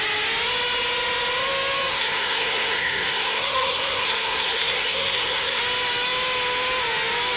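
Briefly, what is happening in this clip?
A GEPRC Mark 4 FPV quadcopter's brushless motors and propellers whining in flight, heard from the drone's onboard camera. The whine holds a steady pitch with small dips and rises as the throttle changes.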